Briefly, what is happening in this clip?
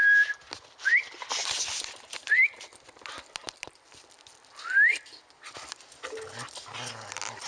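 A person whistling to two playing standard poodles.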